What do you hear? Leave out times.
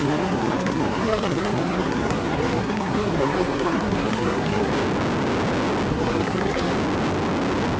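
Motorcycle engine running steadily at road speed, mixed with loud wind rushing over the microphone while riding.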